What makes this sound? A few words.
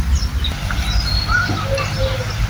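bird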